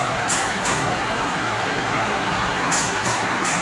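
Steady background hiss with five brief, soft high swishes, two in the first second and three close together near the end.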